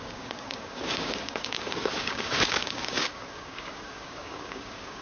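Small campfire crackling with irregular pops, mixed with rustling as a coffee pot is hung on a stick over it. About three and a half seconds in, this gives way to a faint steady hiss.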